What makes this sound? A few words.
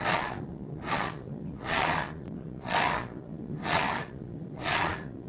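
dog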